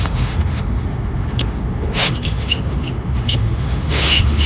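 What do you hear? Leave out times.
Puppy gnawing on a bone, with irregular crunches, clicks and scrapes as its teeth work the bone on the dirt.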